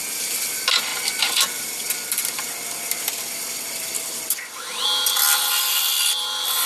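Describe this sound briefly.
Wood lathe running with a steady whine while a gouge cuts into a spinning wooden blank, in several passes with short pauses between them. Before it, scattered clicks and knocks of a metal chuck being worked by hand.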